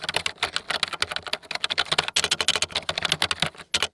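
Fast computer-keyboard typing: a dense run of quick key clicks that stops about four seconds in.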